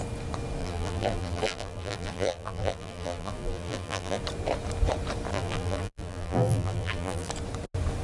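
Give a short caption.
Close-miked mouth sounds of chewing and crunching Milkybar white chocolate.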